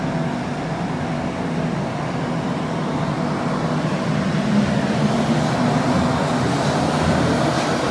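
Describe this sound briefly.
Bukit Panjang LRT rubber-tyred light rail vehicle.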